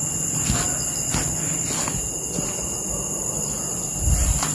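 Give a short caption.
Steady night chorus of crickets and other insects, a continuous high shrill.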